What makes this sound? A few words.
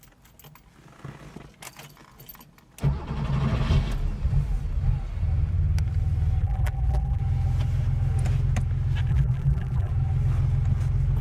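car engine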